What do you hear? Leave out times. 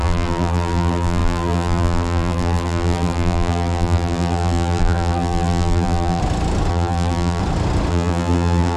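Go-kart engine recorded onboard at speed, running continuously with its pitch rising and falling as the throttle is opened and eased, over steady road and wind noise.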